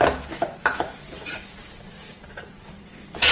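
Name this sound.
hand plane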